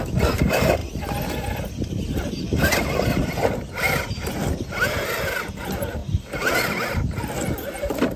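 RC rock crawler's electric motor and drivetrain whining in short rises and falls of pitch as it is throttled up a rock climb. Its tyres scrabble and knock on the stones in irregular clicks.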